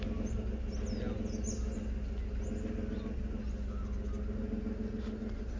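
A motor hums steadily at an even pitch, with a few faint, short bird chirps high above it.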